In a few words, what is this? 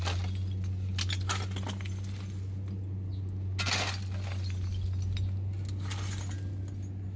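clinking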